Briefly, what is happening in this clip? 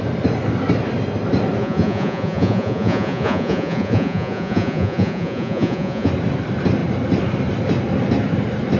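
A freight train of loaded car-carrier wagons rolling steadily past at a level crossing, its wheels rumbling and clattering over the rails.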